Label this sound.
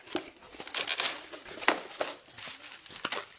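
packing material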